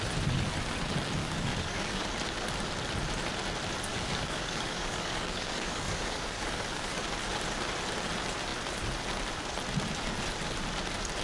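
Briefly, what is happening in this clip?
Steady rain falling and splashing on hard surfaces.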